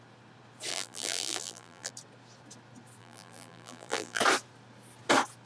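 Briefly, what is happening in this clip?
Several short rustles and scrapes of packaging being handled.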